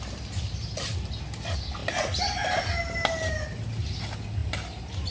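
A rooster crows once, a long call with a slight fall in pitch a couple of seconds in, over scattered sharp knocks from a steel digging bar striking hard soil in a foundation trench.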